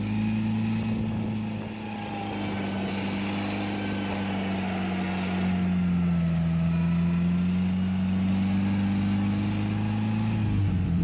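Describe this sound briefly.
Off-road vehicle engine revving hard under load while a stuck UAZ is pulled out of a flooded rut on a tow line.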